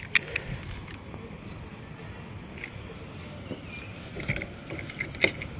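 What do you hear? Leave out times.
A bunch of car keys with remote fobs jingling and clinking against the metal bonnet of a car as they are picked up and handled.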